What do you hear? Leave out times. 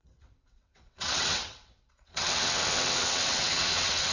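Cordless impact wrench hammering on a front anti-roll bar drop link nut while locking pliers hold the link's stud from behind.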